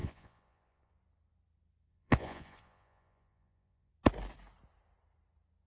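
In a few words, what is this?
pistol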